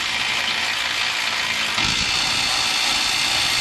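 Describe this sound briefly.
Red cordless power tool turning bolts on the bare front frame of a pickup truck, running in long bursts.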